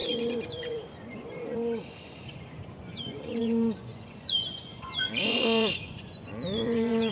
Nebraska, USA - Countryside in Nebraska, at the end of the day...
Birds singing, cows and bulls in a field in background. Recorded around a pound in the countryside of Nebraska (USA), at the end of the day. Sound recorded by a MS setup Schoeps CCM41+CCM8 Sound Devices 788T recorder with CL8 MS is encoded in STEREO Left-Right recorded in may 2013 in Nebraska, USA.
Imperial, NE, USA